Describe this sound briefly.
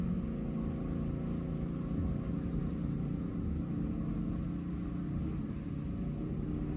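Wind rushing in through an open window of a Dodge Challenger R/T at highway speed, with tyres hissing on the wet road and the car's 5.7-litre HEMI V8 droning steadily underneath.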